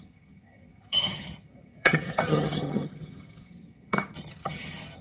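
Dry rolled oats scooped from a glass jar and tipped into a clear bowl: the scoop scrapes through the flakes and the oats rattle into the bowl in three separate bursts.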